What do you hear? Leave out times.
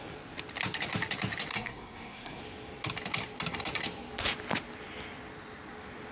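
Bursts of rapid, sharp clicking and light rattling from a rebuilt Quadrajet carburetor and its small metal parts being handled on a wooden bench.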